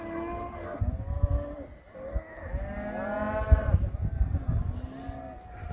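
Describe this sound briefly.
Grazing livestock calling several times.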